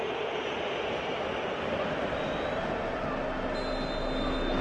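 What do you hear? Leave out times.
Steady wash of stadium crowd noise, an even roar with no single voice standing out.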